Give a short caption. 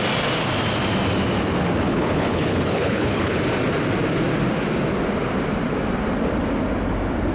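Airbus A380 jet engines roaring as the four-engined airliner passes, with slowly sweeping tones through the roar.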